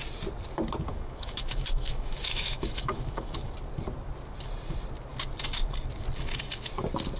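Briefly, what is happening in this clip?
Food being prepared by hand: irregular light scraping, rubbing and clicking as potatoes are cut, with pieces dropping into a small metal camping pot.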